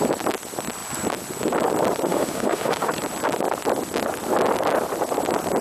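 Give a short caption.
Wind gusting across a pocket camera's microphone, swelling and fading with sharp crackles and knocks as it buffets the mic.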